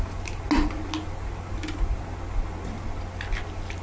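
Small clicks and mouth sounds from a woman taking a drink from a plastic water bottle: a short sharp burst about half a second in, a few faint clicks, and another short burst near the end.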